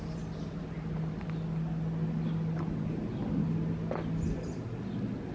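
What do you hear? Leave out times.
Songbirds singing.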